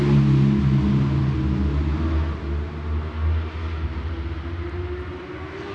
Brands Hatch GP Circuit, West Kingsdown, Longfield, UK - WSB 2003 ... superbike qualifying ...
world superbikes 2003 ... superbike qualifying ... one point stereo mic to minidisk ... time approx ...